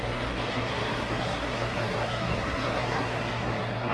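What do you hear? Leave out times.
Hitachi Zaxis high-reach demolition excavator running steadily at a demolition site, its diesel engine giving a low, even drone.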